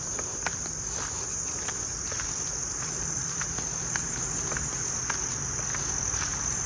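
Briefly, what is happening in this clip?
Insects chirring in a steady, high, slightly pulsing drone.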